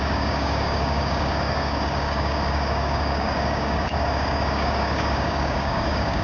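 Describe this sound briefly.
Fire trucks' diesel engines idling steadily to power their raised aerial ladders: a constant low drone with a faint steady whine above it.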